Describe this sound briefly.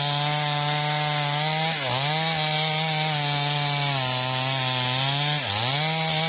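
Small Maestro petrol chainsaw running at full throttle with its bar deep in the trunk of a large sengon (albasia) tree, cutting under heavy load.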